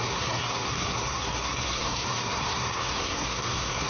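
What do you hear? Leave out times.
Steady rushing of churned pond water with a constant low hum, typical of a koi pond's pump and water return running.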